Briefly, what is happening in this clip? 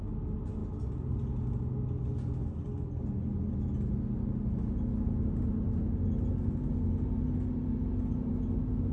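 Bus engine and road noise heard from inside the passenger cabin: a steady drone whose pitch steps down and back up a few times as the bus changes speed.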